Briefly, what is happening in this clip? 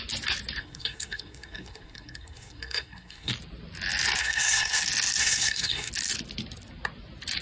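Utility-knife blade cutting and scraping across a bar of translucent green soap.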